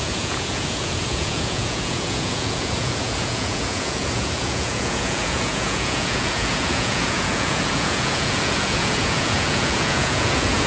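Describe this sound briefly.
Steady rush of water from a waterfall, with no distinct events, growing gradually louder.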